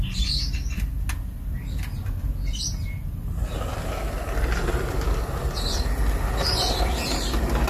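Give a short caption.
Hornby OO gauge Class 59 model locomotive running along its track with a steady low motor-and-wheel hum.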